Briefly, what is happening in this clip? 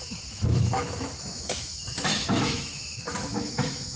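Insects droning steadily and high-pitched.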